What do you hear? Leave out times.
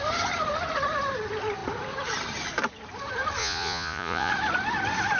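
Electric motor and gear drivetrain of a Redcat Gen8 Scout II 1/10-scale RC crawler whining, its pitch rising and falling with the throttle, with splashing and knocks as it crawls through creek water over rocks.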